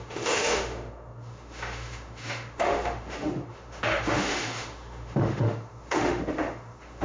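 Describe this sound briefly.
Kitchen clatter: scattered knocks and clinks of pots, utensils and cupboards.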